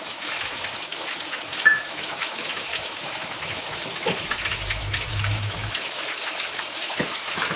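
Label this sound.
frying food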